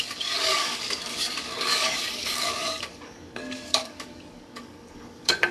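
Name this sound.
stirring pot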